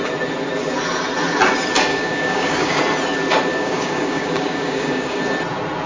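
Steady hum of an electric commuter train and platform, with a thin high tone that stops about five and a half seconds in. A few sharp knocks come through, the loudest about one and a half seconds in.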